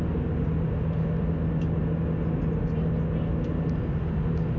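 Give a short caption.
Steady drone of a jet airliner's engines and rushing air heard from inside the passenger cabin in flight, with a constant low hum under it.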